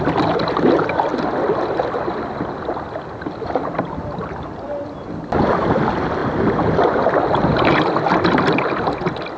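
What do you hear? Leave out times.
River water rippling and splashing past a kayak's hull as it runs shallow riffles.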